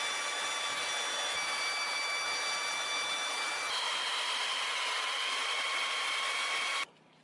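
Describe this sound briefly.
A few light metallic clicks.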